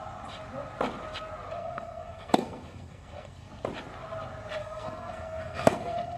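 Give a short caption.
Tennis rally on a clay court.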